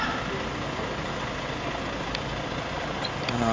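Parked coach's engine idling, a steady low hum under faint outdoor voices.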